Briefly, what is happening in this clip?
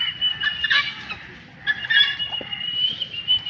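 A backyard flock of fowl and birds calling: scattered short chirps and clucks.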